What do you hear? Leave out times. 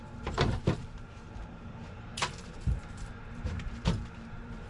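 Several knocks and thumps on a boat as a big catfish is handled out of the landing net.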